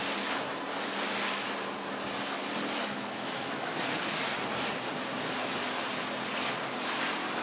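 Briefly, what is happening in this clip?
A small boat's motor running steadily under way.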